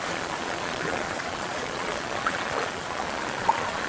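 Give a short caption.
Lake water lapping and trickling against the shore, a steady, even splashing.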